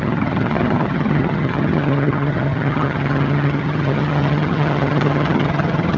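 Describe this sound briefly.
MV-22 Osprey tiltrotor in helicopter mode, its two proprotors and turboshaft engines giving a loud, steady drone with low tones as it flies overhead on its landing approach.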